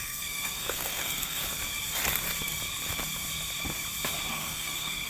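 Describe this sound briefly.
Steady high-pitched droning of tropical insects in a garden, with a few faint clicks and rustles.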